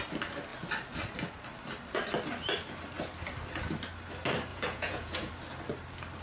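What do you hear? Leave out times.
Insects trilling in one steady, unbroken high-pitched tone, with scattered sharp clicks over it.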